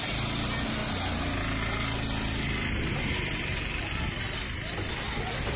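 A motor vehicle's engine running close by, a low steady hum under loud, even noise, with people's voices over it.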